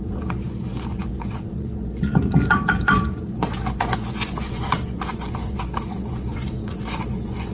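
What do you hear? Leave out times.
Light clicks and clinks of kitchen utensils and packaging as ingredients are added to a saucepan, over a low steady hum.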